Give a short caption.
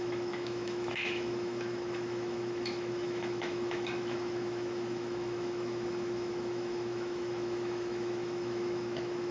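Scattered light clicks and taps of hard plastic chainsaw housing parts being handled and fitted together, over a steady electrical hum.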